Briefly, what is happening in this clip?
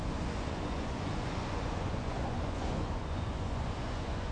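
Street traffic noise: a steady rumble of passing road vehicles.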